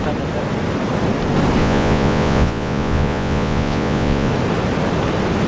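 Sea surf washing onto the shore in a steady, loud rush, the waves running high.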